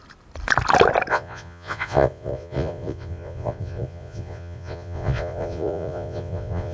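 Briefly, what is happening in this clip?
Water gurgling and sloshing around a freediver's action camera as it moves underwater and at the surface.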